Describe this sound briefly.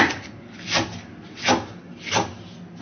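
A few faint knife strokes through a rolled omelette on a cutting board.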